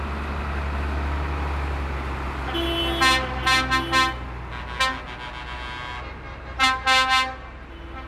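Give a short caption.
Tractor engines running in a slow procession, a steady low rumble.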